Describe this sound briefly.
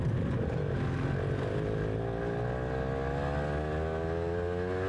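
Motorcycle under way with a steady rushing noise.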